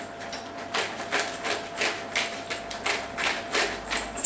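Hand-twisted pepper mill grinding black pepper: a steady run of short grinding strokes, about three a second.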